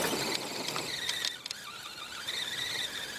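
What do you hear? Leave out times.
An RC car's drive motor and gears whining high as it drives, the pitch wavering with speed.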